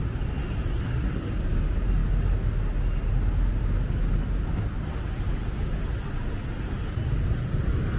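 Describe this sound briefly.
Busy street traffic of motorbikes and cars running and passing in a steady hum.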